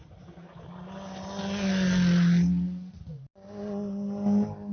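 Rally car engines at high revs on a wet stage. The first car runs up to full volume and passes close with a loud rushing noise; about three and a half seconds in the sound cuts off abruptly and a second car is heard at high revs through the bend.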